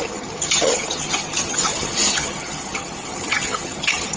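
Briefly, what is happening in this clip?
Someone eating close to the microphone.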